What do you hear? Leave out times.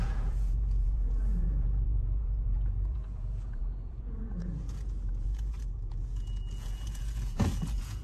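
A vehicle's engine idling with a steady low rumble.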